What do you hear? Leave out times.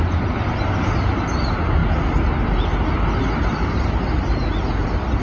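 Outdoor park ambience: a steady low background rumble with scattered short bird chirps throughout.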